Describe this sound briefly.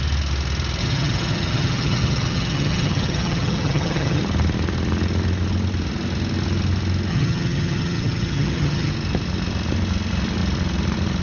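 Sidecar motorcycle engine running steadily under way, a low, even drone, with tyres hissing on a wet road.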